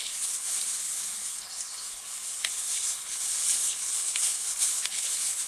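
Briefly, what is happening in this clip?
Guinea pigs eating lettuce in wood-shaving bedding: crisp crunching and rustling, with many short sharp clicks scattered throughout.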